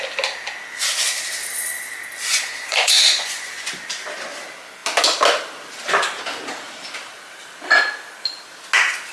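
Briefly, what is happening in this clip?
A series of light clinks, taps and knocks of glass jars, lids and a glass bowl on a countertop as flakes and sesame seeds are shaken out over rice.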